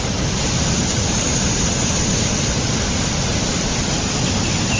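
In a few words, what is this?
bird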